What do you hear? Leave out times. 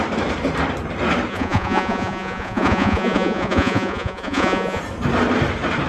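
Steady mechanical clatter and rumble of running machinery, surging irregularly in loudness.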